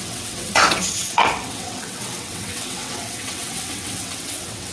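Two sharp metal knocks, about two-thirds of a second apart, as a container is rapped against the rim of a steel bowl to knock out ground rice batter. A faint steady hiss runs underneath.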